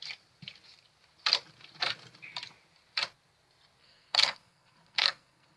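Red-tinted clear slime being squeezed and pressed by hand, giving a string of sharp, irregular pops and clicks as air bubbles in it burst.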